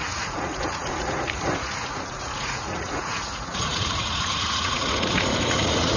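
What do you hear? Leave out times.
Garden hose spraying water onto asphalt shingles and a Flex Tape patch as a leak test.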